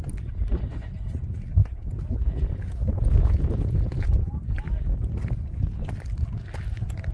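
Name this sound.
wind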